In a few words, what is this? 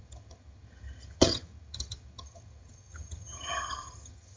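hand tools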